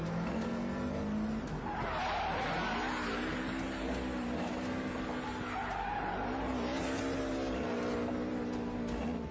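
Ford Mustang V8 held at high revs through a burnout, the spinning rear tyres squealing on the pavement. The revs dip and climb back a few times.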